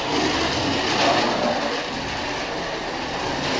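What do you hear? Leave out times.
Small electric motor and gears of a battery-powered radio-controlled model car running laps, a steady whirr with tyre rumble that swells and fades as the car comes near and goes away.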